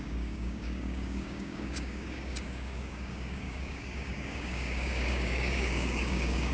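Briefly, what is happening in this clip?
Heavy Scania lowbed trailer trucks hauling tracked earthmoving machines passing on the road, diesel engines rumbling and trailers rattling.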